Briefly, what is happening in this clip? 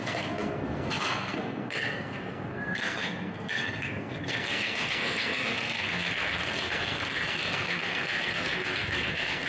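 Clinks and knocks of ice and glassware as a cocktail shaker, a metal tin and mixing glass, is loaded and closed.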